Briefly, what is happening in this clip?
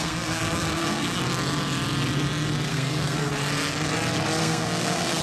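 Autocross race cars' engines running hard around a dirt track: a steady, loud engine drone whose pitch rises and falls slightly as the cars are driven.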